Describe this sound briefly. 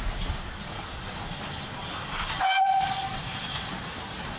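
GWR Manor class 4-6-0 steam locomotive No. 7820 moving slowly with its coaches, a steady low rumble.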